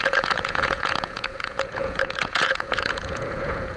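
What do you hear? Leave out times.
Heavy typhoon rain close to the microphone: a steady wash of rain with dense, irregular crackling taps of drops striking near it.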